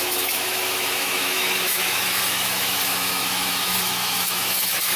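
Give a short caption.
Kenmore upright vacuum cleaner running steadily over shag carpet, its motor a continuous drone. Scattered crunches and crackles come through it as grit is sucked up from the carpet.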